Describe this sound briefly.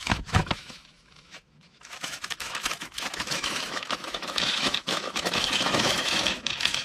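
Cardboard toy-brick box being torn open.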